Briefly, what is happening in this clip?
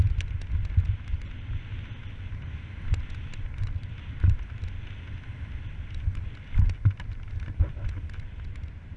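Mountain bike descending a rough dirt trail, heard from a camera riding with it: a steady low rumble of wind and tyres, with frequent small clicks and rattles from the bike over the ground.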